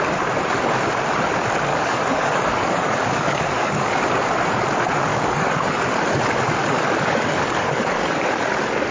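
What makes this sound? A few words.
river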